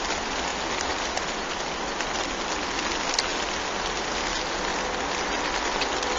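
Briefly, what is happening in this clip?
Heavy rain falling steadily, a continuous even hiss.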